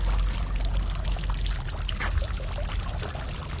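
Steady running, trickling water with a low rumble underneath.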